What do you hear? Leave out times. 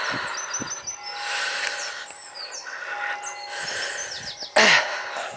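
Small birds chirping in short rising notes over a steady outdoor hiss.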